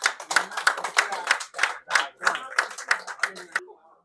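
A small group of people clapping their hands in quick, uneven claps, several a second, with voices mixed in. The clapping stops shortly before the end.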